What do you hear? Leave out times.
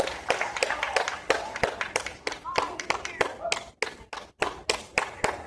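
Audience clapping.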